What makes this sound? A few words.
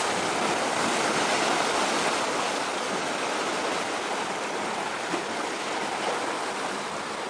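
waves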